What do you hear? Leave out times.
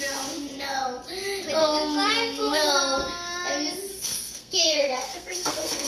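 Children's high-pitched voices talking and calling out.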